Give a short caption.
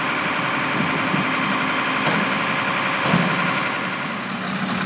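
Mack LR garbage truck's engine running as the truck pulls up and stops.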